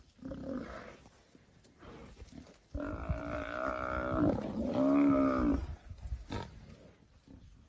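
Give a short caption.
African buffalo bellowing in distress while lionesses hold onto it: a series of about six drawn-out, wavering moaning calls.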